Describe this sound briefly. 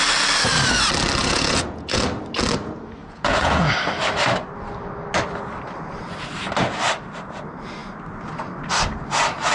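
Cordless drill-driver driving screws into steel roof flashing, in three runs.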